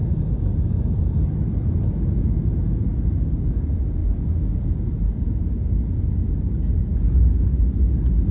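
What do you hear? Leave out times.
Cabin noise of an Airbus A320 on final approach.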